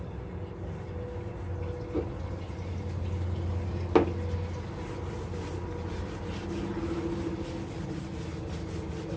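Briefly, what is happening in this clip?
Cloth rag rubbing and wiping over a painted wooden cupboard door, working hemp salve over black wax.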